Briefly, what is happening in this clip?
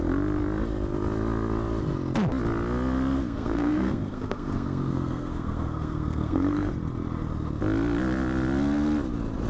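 2017 KTM 350 EXC-F's single-cylinder four-stroke engine revving up and down repeatedly as it is ridden over rough trail.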